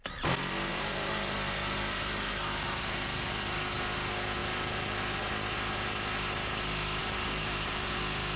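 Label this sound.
impact wrench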